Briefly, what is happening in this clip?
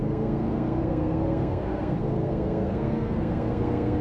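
Nissan Titan's 5.6-litre V8 pulling under part throttle, heard from inside the cab, its low engine note rising in pitch as the truck accelerates.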